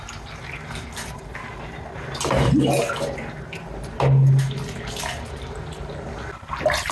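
Water poured faintly from a small jug onto orchid bark in a plastic pot, then, about six seconds in, a steady rush of water draining out of the pot's bottom holes and splashing into a plastic bowl. Two brief, louder low sounds come around two and four seconds in.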